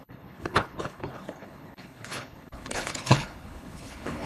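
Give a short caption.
Hard plastic clicks and knocks from handling a plastic rolling storage cart, its slide-out tray and baskets.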